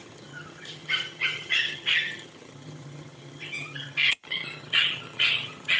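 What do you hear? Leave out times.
Week-old kitten hissing, eyes still closed: short, sharp puffs in two quick runs, about a dozen in all.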